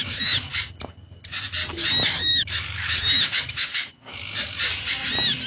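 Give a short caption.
Bird-lure recording of small garden songbirds (sooty-headed bulbul, olive-backed sunbird, prinia and others) calling over one another.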